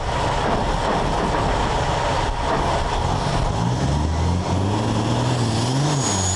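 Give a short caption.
Big-rig diesel engine revved hard and held at high revs during a drift, its pitch climbing, holding steady, briefly dropping and climbing again, heard close from a camera on the truck's side.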